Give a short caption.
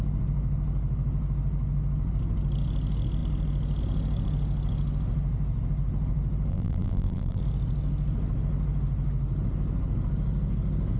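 Sport bike engine idling steadily while the motorcycle waits at a traffic light.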